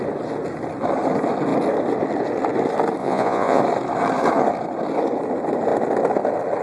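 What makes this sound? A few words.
skateboard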